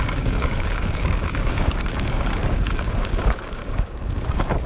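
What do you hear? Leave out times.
Mountain bike descending a dirt trail: tyres rumbling over the ground and wind buffeting the microphone, with frequent short rattles and knocks from the bike over bumps.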